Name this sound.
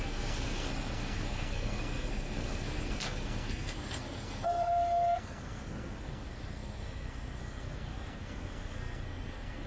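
boat engine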